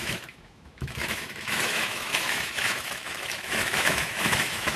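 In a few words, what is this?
paper bag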